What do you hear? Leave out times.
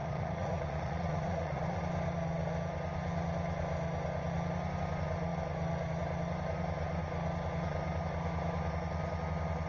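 Quadcopter drone's electric motors and propellers, heard close up through the onboard camera in flight: a loud steady buzz with a high whine that wavers a little in pitch.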